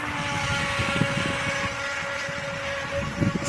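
Remote-controlled toy boat's battery-powered electric motor whining steadily as the boat speeds across the pond, the whine easing a little near the end.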